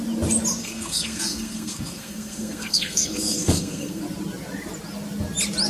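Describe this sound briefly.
Blue rock thrush singing: short, scattered high chirps and warbled phrases, over a steady low hum.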